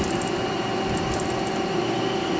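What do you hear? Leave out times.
Haas SL-20 CNC lathe running a G71 stock-removal roughing cycle, turning aluminum bar stock: a steady machine hum with several steady tones, broken by a few short knocks.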